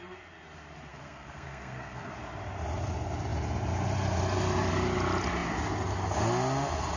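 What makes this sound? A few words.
snowmobile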